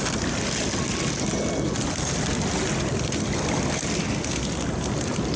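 Harbour water washing against the shore, mixed with steady wind noise on the microphone.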